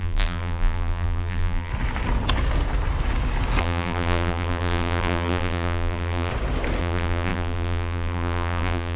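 Wind buffeting a camera microphone while riding a bike down a dirt and gravel road, with the tyres rolling and crunching over loose gravel and a few sharp clicks of stones.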